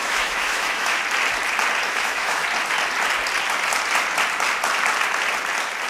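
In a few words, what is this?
applause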